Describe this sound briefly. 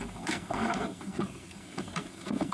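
Cables and plastic connectors being handled and plugged in by hand: irregular rustling and small clicks.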